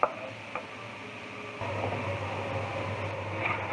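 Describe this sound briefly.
Oil sizzling steadily in a pan with garlic frying in it, and a knife knocking on a wooden cutting board in sharp single strokes.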